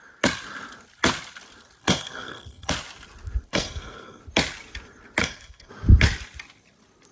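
Eight evenly spaced chops into mesquite wood with a hand tool, about one every second, the last landing a little after six seconds in with a heavier thud.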